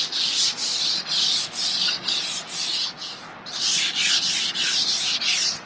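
400-grit sandpaper rubbed by hand over a dried water-based topcoat on a wooden dresser top, in light, even back-and-forth strokes about two or three a second, with a brief pause a little past halfway. This is the light sanding between coats that knocks down the grain raised by the water-based topcoat.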